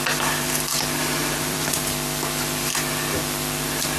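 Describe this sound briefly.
Scattered light clicks and rustles of cardstock being handled and foam adhesive dots being peeled and pressed onto the paper, over a steady electrical hum.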